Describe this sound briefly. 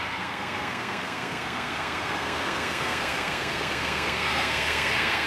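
Road traffic: cars passing one after another, their tyre hiss and engine hum swelling and fading several times over a steady background rush.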